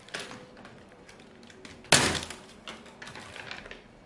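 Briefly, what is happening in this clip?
Plastic fittings snapping and sheet metal clicking as the metal keyboard plate of a Lenovo IdeaPad 3 is pried off its top case.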